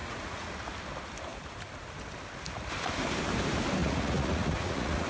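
Small ocean waves washing up the sand and swirling around shoreline rocks, the surf growing louder about halfway through.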